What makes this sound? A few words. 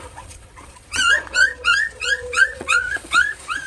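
puppy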